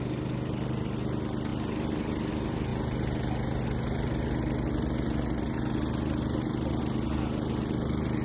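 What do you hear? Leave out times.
An engine running steadily close by: a constant pitched drone over a low rumble, with no change in speed.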